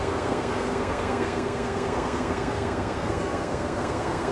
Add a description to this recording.
Opencast mining is done by monstrously large machines. The cutting edge is a huge wheel of buckets that gouges the coal seams in circular sweeps. The coal is immediately carried to storage mountains and the railheads on conveyer belts sometimes kilometers long. I am surprised how relatively quiet these machines are given their size.